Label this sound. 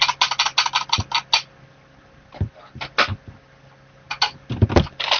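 toy blaster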